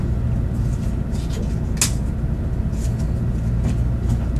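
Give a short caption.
Trading cards in plastic sleeves and holders being handled on a table: a few small clicks and taps.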